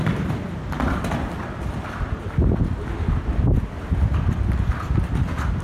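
A horse cantering on the sand footing of an indoor arena: muffled, rhythmic hoofbeats, with two much louder thumps about two and a half and three and a half seconds in.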